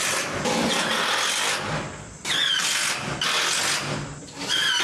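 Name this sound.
power drill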